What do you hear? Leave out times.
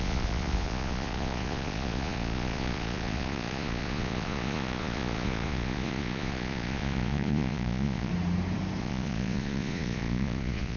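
Heavy rain and traffic on a flooded street: a steady wash of rain and water with car engines running underneath, one engine briefly rising in pitch.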